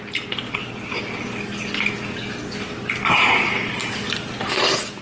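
Mussel shells clicking as they are handled and pulled apart by hand, with wet eating sounds from mouth and fingers, loudest for about a second from the middle on and again near the end. Underneath runs the steady trickle and hum of an aquarium filter.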